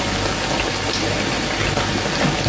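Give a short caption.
Wedges of breadfruit frying in shallow oil in a stainless-steel pan, a soft steady sizzle with scattered small pops and crackles. The wedges are being left in to fry well done.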